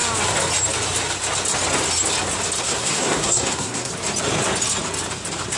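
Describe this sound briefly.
Jones Balers MK10 small square baler running behind a Kubota L5018 tractor, clattering with frequent knocks as it picks up and packs straw into bales, the tractor's diesel engine running underneath.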